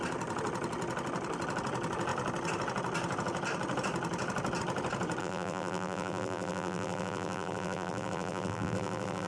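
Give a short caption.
Sewing machine stitching a seam through cloth, its needle mechanism ticking rapidly.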